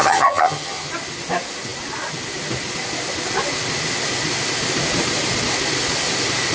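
Dog barking a few times, loudly, about half a second in, with fainter barks later, over a steady hiss of grooming equipment that cuts off near the end.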